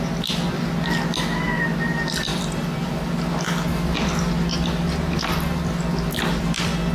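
Close-up eating sounds: chewing, with about eight sharp clicks as a metal fork strikes and scrapes a wooden board while gathering pancit noodles. A steady low hum runs underneath.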